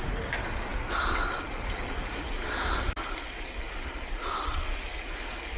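Wind buffeting the microphone of a camera on a moving bicycle, a steady low rumble with a few short puffs every second or two.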